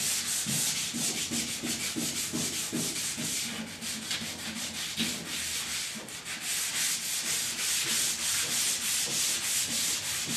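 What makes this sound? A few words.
hand sanding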